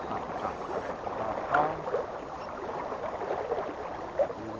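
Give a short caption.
River water flowing over shallows, a steady rushing and burbling noise.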